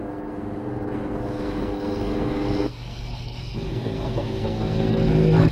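A vehicle engine running steadily with an even hum. It breaks off briefly about three seconds in, then resumes and grows louder toward the end.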